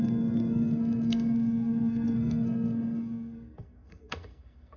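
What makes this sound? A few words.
air fryer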